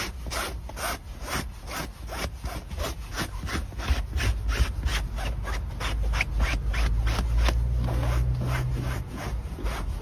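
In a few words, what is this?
pet hair remover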